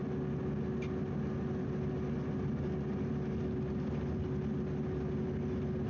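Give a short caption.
Inside the passenger cabin of a 2010 MCI D4500CL highway coach cruising at freeway speed: its Cummins ISM inline-six diesel and Allison B500R automatic transmission running steadily with road noise, with a steady whine held throughout.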